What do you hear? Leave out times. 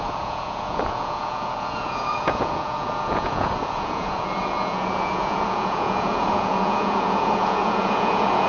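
NS class 1700 electric locomotive pulling away with a train of double-deck coaches.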